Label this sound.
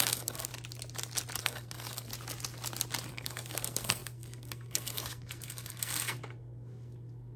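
candy wrapper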